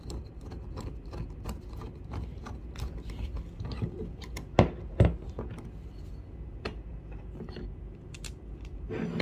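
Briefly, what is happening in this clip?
Irregular light clicks and taps of small screws, orange plastic jaw pads and a screwdriver being handled against an aluminium-alloy mini table vise as it is put together, with a few louder knocks.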